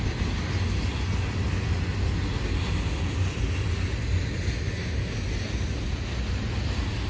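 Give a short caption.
Freight train of covered hopper and tank cars rolling past: a steady rumble of steel wheels on the rails.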